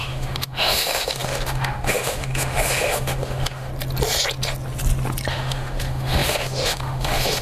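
Eating sounds: biting, tearing and chewing sticky, sauce-glazed braised meat on the bone, in irregular repeated bursts over a steady low hum.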